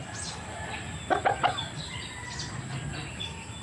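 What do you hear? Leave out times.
Gamefowl roosters in their pens calling.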